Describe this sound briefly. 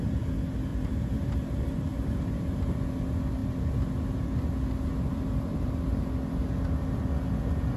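Boat motor running steadily at speed, a constant drone mixed with the rush of wind and water as the boat moves over the lake.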